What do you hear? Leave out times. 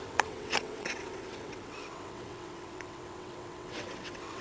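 Irregular sharp clicks and taps, about a dozen in the first three-quarters, from the fluffy ball on a wire spring of a cat scratcher toy as a cat's paws bat at it. A steady hum runs underneath.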